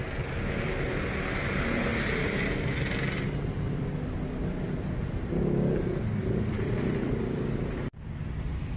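Road traffic passing close by, cars and motorcycles, as a steady rumble with one louder passing engine about five and a half seconds in.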